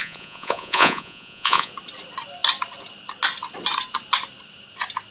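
Irregular light clicks and knocks from a cordless metal-cutting circular saw's plastic housing and metal parts being handled. The saw's motor is not running.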